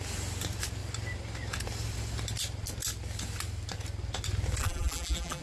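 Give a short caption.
Handling noise: scattered sharp metallic clicks and clinks of tools and small parts.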